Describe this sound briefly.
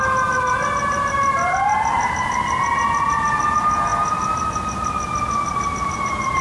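Emergency-vehicle sirens wailing.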